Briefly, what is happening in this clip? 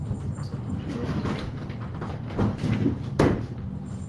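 Scattered knocks and clunks close to the microphone as kittens bump and nose at the webcam, with three louder thumps among them, over a steady low hum.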